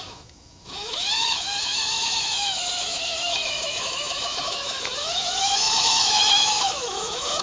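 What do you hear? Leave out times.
Electric motor and gearbox of an RC scale crawler whining, its pitch rising and falling with the throttle as it climbs rock, over a steady hiss.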